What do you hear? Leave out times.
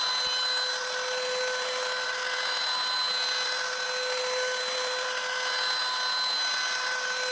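Makita router running as the spindle of a desktop CNC, making a surfacing pass with a quarter-inch bit to reduce the thickness of a hardwood blank. A steady motor whine over the noise of the bit cutting wood, swelling and easing slightly as the bit moves across the stock.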